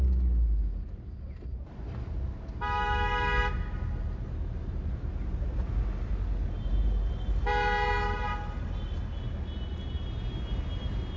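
A car horn sounds twice, two short blasts about five seconds apart, over the low rumble of a vehicle driving.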